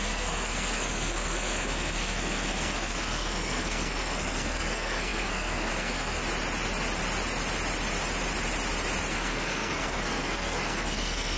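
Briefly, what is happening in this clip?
Compressed-air paint-spraying equipment running: an Airman portable air compressor driving a pneumatic paint pump. It makes a steady, loud hiss that does not let up.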